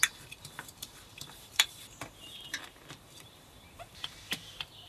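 Irregular sharp mechanical clicks, a few a second, from hand work on a Beta Marine narrowboat diesel engine's fuel system, priming it to draw fuel into a newly fitted, empty filter.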